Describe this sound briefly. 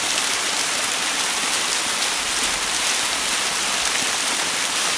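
Tiny waterfall splashing in a steady, even rush of falling water, bright and hissy rather than deep, with no breaks or changes.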